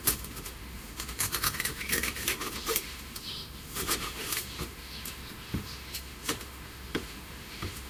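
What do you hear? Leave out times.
A small knife scraping the scales off a kisu (Japanese whiting) on a wooden cutting board.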